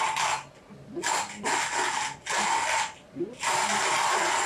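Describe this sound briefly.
Comandante C60 Baracuda hand grinder crushing whole coffee beans as its crank is turned.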